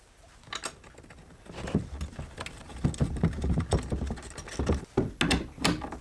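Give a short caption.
Knocks and clatter of a plastic intake manifold and an idle control valve being handled on a wooden workbench.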